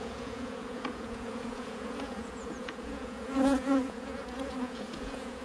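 Honeybees buzzing in a steady hum over the opened hive's frames, louder for a moment a little past halfway.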